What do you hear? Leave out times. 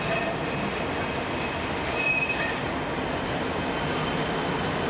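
Locomotive-hauled passenger train with a DB class 110 electric locomotive running slowly over curved track and points, wheels squealing with some clatter over the rail joints.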